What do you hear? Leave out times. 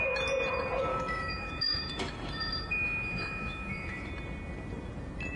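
Wind chimes ringing.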